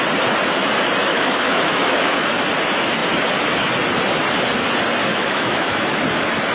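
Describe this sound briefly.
Water pouring through the open crest gates of a large dam spillway: a steady rush of falling water and spray that swells louder a few times.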